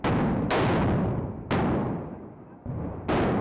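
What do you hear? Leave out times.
Black-powder arquebuses (trabucos) firing blank charges one after another.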